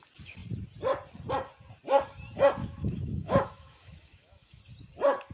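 A dog barking: a run of five barks about half a second apart, then one more near the end.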